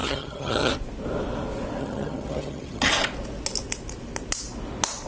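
LEGO plastic plates being handled and pressed together: a rustle of parts, then a run of small sharp clicks.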